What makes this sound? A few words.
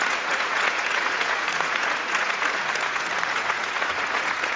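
audience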